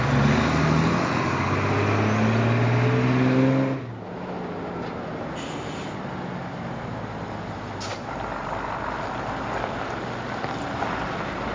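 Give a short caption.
Japanese medium-duty diesel trucks driving, in successive clips. First one swells loud as it passes on a road.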